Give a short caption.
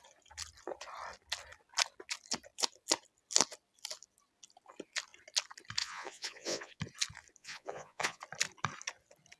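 Close-miked eating sounds: chewing and mouth smacking of spicy Maggi instant noodles with corn kernels, with many sharp, irregular mouth clicks.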